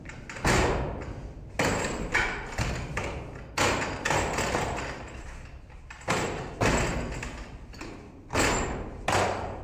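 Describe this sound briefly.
Wing chun wooden dummy (mook yan jong) struck by forearms, hands and shins as the form is worked: irregular wooden knocks and thuds, often several in quick succession, with short pauses between sequences.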